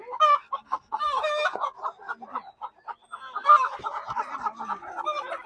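Chickens clucking in a quick, uneven run of short calls, with a louder call about three and a half seconds in.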